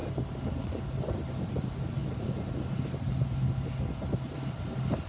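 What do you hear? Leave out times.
Pontoon boat's motor running at a steady cruise, a low even hum, with water and wind rushing past.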